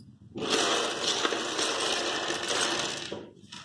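Many small plastic building blocks clattering and rattling against one another and across a table as the pile is scattered: a dense rattle that starts about half a second in and dies away near the end.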